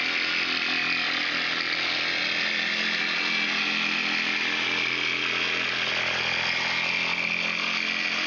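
DeWalt cordless jigsaw cutting through a board, running at a steady speed without a break.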